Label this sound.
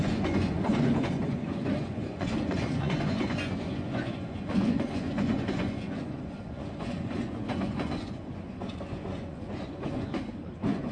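diesel train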